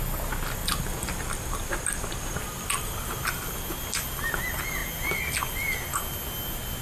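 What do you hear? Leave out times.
Close-up chewing of a person eating rice and jengkol stew by hand, with scattered soft clicks.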